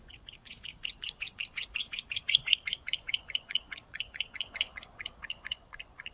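Barn owl giving a rapid chittering call: a long run of short, sharp chirps, about six a second, lasting about seven seconds.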